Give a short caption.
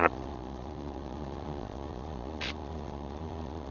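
Cessna 172's piston engine and propeller droning steadily in cruise, heard from inside the cabin, with several fixed low tones under a noisy hiss.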